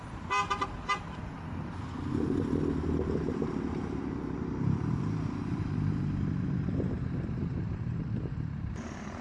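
Car horn tooted three times in quick succession about half a second in, the loudest sound. Then car engines running and accelerating as cars drive past, the engine pitch rising and falling.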